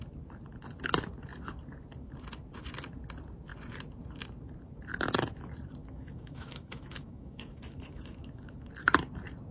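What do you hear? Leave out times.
A cat crunching dry kibble: clusters of short, crisp crunches.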